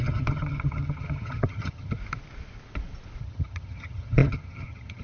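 Knocks and water splashing at the side of a small fishing boat while a hooked bass is brought to a landing net. A run of sharp clicks and taps fills the first two seconds, and a louder thump comes about four and a half seconds in.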